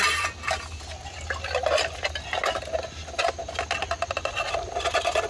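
Canned green beans being tipped and shaken out of an opened metal can into a metal canteen cup: irregular metal clinks and scrapes, loudest just at the start, with a busy stretch of rattling through the middle.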